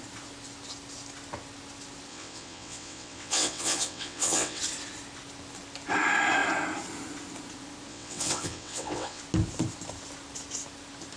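Hands handling a Kodak Retina IIIS camera while fitting its leatherette: a few sharp clicks and taps about three and a half seconds in, a rustling scrape about six seconds in, and a knock about nine and a half seconds in, the loudest, as the camera is set down or turned over. A faint steady hum lies under it.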